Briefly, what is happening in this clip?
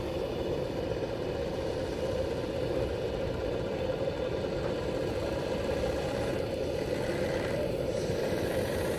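Homemade model steam boat's 5cc four-cylinder oscillating steam engine, fed by a gas-fired boiler, running steadily under way on the water.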